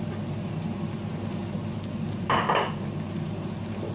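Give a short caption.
Sliced bitter melon and beaten egg sizzling steadily in a nonstick frying pan, with a few sharp clicks.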